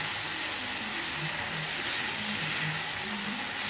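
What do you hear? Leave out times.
Sujuk sausage, potatoes, peppers and tomatoes sizzling in oil in a frying pan while a spatula stirs them, with uneven scraping.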